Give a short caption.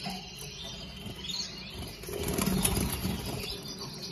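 Caged canaries fluttering and hopping between perches.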